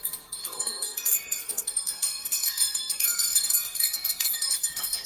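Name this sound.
triangle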